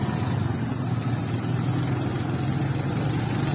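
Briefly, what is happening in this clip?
Suzuki motorcycle engine running steadily as it pulls a sidecar becak along a road.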